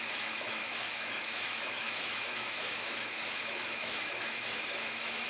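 Steam hissing steadily and loudly as it blows out around the 25 hp steam engine while the engine is being started up.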